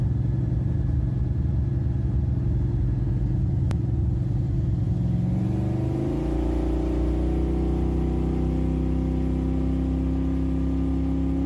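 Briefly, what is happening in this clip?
Small-block Chevy V8 of a pro street Camaro heard from inside the cabin, running at a steady cruise.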